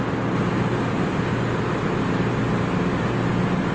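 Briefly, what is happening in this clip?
Ship's engine-room machinery running: a loud, steady drone with a constant low hum.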